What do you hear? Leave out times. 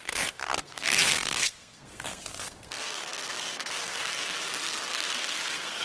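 Protective plastic film being peeled off the glass doors of a new CNC machine.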